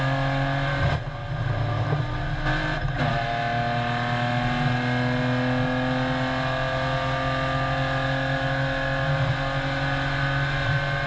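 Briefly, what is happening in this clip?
BMW race car's engine heard from inside the stripped cabin, accelerating with its revs climbing steadily.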